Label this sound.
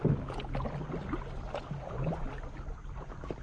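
paddle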